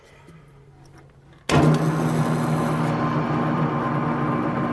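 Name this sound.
drill press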